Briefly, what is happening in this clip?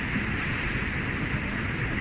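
Waterfall and stream water rushing in a steady noise.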